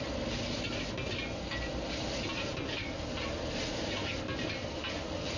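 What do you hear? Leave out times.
Fried rice being stir-fried in a wok: a metal ladle repeatedly scraping and clinking against the wok over steady sizzling.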